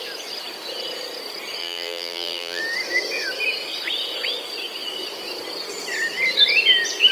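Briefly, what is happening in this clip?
Small birds chirping and twittering in quick runs of short calls over a steady, high insect trill.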